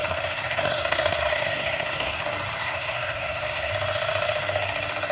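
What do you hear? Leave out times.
Electric facial cleansing brush running with a steady motor buzz as it is worked over the cheek and the side of the nose.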